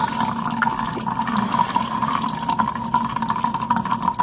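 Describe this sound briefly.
Two thin streams of water pouring and trickling into plastic cups in a stainless steel sink: the clean-water and wastewater outlets of an APEC countertop reverse osmosis filter running at full tap pressure. A steady tone sits under the splashing.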